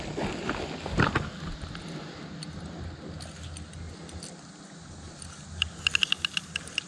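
Metal chain fish stringer jingling as a walleye is clipped onto it: a few clinks near the start, then a quick run of about ten bright metallic clicks around five and a half to six and a half seconds in, over a faint steady hiss.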